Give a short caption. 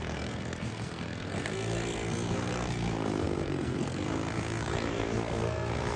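Racing lawn tractors' small engines running hard as they pass, the pitch rising and falling several times as they rev and ease off through the turn.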